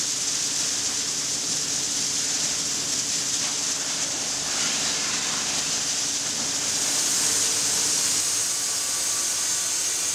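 Steady din of sawmill machinery running in a wood shop: a high hiss over a faint low hum.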